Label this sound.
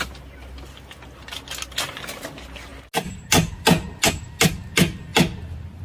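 hammer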